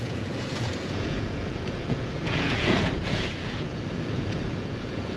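Car driving on a snow-covered road, heard from inside the cabin: steady engine and tyre noise, with a brief louder hiss about two and a half seconds in.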